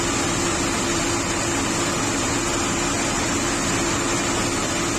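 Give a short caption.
A combine harvester fitted with a Berdyansk (John Greaves) corn header runs steadily on the header's first start-up. The sound is an unchanging mechanical hum with a high whine above it.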